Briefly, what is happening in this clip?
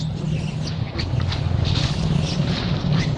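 Baby macaque giving short high-pitched cries several times, over a steady low rumble.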